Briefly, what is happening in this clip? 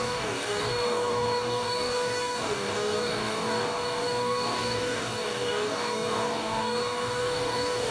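Bissell upright vacuum cleaner running on carpet.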